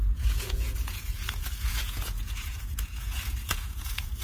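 Grosgrain ribbon bow being handled and adjusted by hand: faint rustling and small scratchy clicks of the stiff ribbon, with a brief louder swish near the end.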